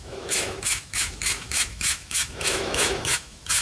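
Plastic game cards being thumbed off a deck one at a time, each sliding card giving a faint short flick, about three a second.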